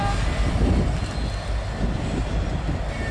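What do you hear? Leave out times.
Two EMD GP9RM diesel locomotives rumbling as they move slowly through the yard.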